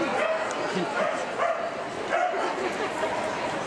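A dog barking and yipping in short calls several times, over the chatter of a crowd in a large hall.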